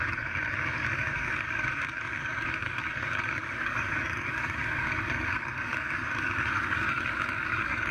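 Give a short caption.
Steady underwater noise picked up by a camera in a waterproof housing: a continuous even drone and hiss that does not change for the whole stretch.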